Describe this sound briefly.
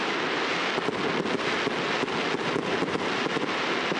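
Professional aerial fireworks display: a dense, unbroken barrage of shell bursts and crackling, many rapid bangs overlapping one another.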